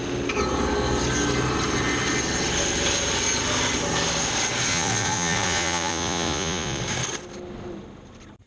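Grizzly G0513 17-inch bandsaw cutting a small mesquite log held on a sled: a loud, steady cutting noise over the motor's hum, starting suddenly and dropping away, fading out over about a second, about seven and a half seconds in.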